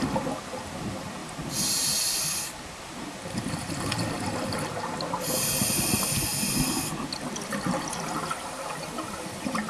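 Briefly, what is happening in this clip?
Scuba diver breathing through a regulator underwater. About five breaths, each a short hiss of inhalation through the demand valve, with the low bubbling rumble of exhaled air between them.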